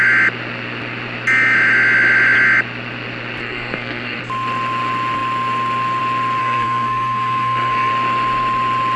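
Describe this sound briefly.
Emergency Alert System SAME header data bursts.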